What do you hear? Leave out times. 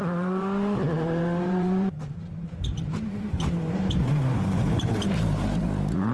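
Several rally cars at race pace on a dirt road, one after another: each engine's revs climb hard and drop back at gear changes and lifts.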